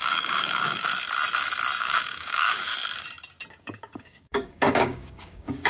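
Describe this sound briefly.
Manual chain hoist being pulled.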